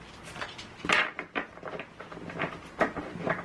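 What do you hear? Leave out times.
Printed photos and their plastic sleeve and paper envelope being handled and shuffled: a run of light taps, crinkles and rustles.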